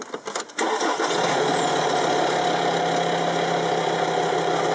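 Volkswagen Touareg heater blower fan motor, its worn brushes just replaced, switched on about half a second in: it spins up quickly and runs with a steady hum and a rush of air, after a few handling clicks.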